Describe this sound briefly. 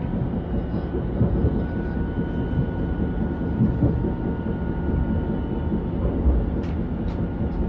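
Passenger train running on the rails, heard from inside the carriage: a steady rumble with a held whine and a few sharp knocks.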